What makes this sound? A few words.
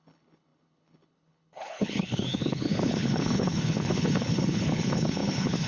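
ducted fan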